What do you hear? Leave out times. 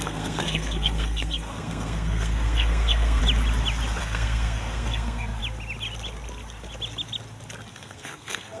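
A crowd of ducklings peeping, with many short high chirps coming in clusters.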